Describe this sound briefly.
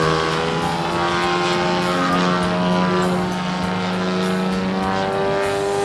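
Yak-55M aerobatic plane's propeller engine running hard through aerobatic manoeuvres.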